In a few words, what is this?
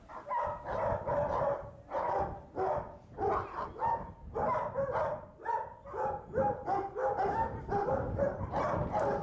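dog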